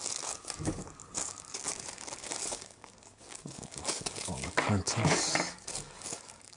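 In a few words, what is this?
plastic wrapping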